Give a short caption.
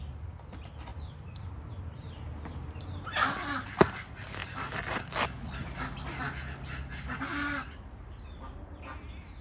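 Farmyard fowl calling, with scattered sharp knocks and clicks as baked loaves and a metal hook are handled at a brick tandoor oven.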